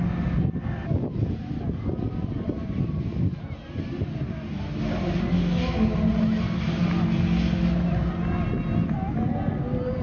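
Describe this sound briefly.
Indistinct voices that no words can be made out of, over a steady low rumble: general showground background noise.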